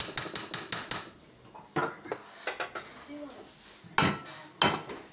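A spoon knocking against the rim of a ceramic slow-cooker crock: six or seven quick sharp taps in about a second, then scattered lighter clicks and two more sharp knocks.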